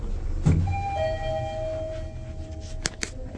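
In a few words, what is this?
elevator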